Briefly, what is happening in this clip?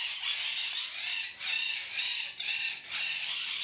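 A flock of monk parakeets (quaker parrots) calling over one another without a break, a dense, shrill chatter of overlapping squawks.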